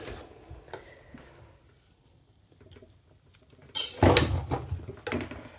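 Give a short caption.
Slotted metal spatula stirring and turning freshly steamed rice in a metal pot.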